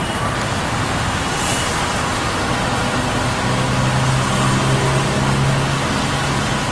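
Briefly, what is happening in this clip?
Steady outdoor city traffic noise.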